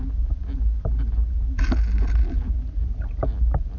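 Underwater sound picked up through an action camera's waterproof housing: a steady low rumble of moving water with irregular clicks and knocks. A brief hiss comes about two seconds in.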